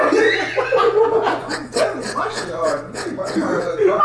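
Several men laughing and chuckling, mixed with bits of indistinct talk.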